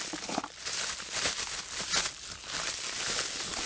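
Packaging crinkling and rustling in the hands as a small boxed glass skull bottle is opened and unwrapped, a dense run of crackles that stops suddenly near the end.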